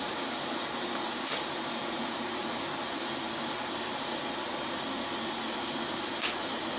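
Steady hiss with two short, sharp high-pitched crackles, about one and a half seconds in and again near the end, from a high-frequency-start TIG welder as the arc is struck on the steel of an old propane tank.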